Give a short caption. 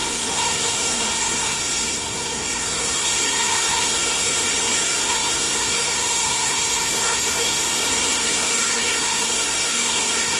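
Sheet-metal press brake's motor running with a steady hum.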